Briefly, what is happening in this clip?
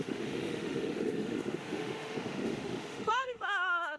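Small engine of a mini Beetle replica car running as it drives along, with wind on the microphone.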